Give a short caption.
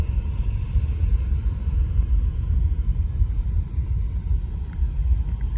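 Boeing 737 jet engines running at taxi power.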